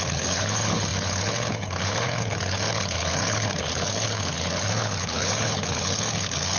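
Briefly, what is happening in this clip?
Drag car's engine idling with an uneven, loping beat.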